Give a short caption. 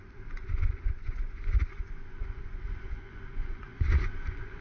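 Mountain bike ridden fast over a dirt singletrack, heard through a camera mounted on the handlebars: a steady rumble and rattle of tyres and frame over the ground.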